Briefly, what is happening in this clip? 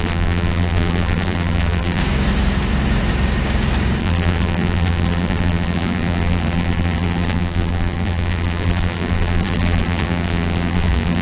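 Bus engine running with a steady low drone and a constant hum, heard from inside the bus.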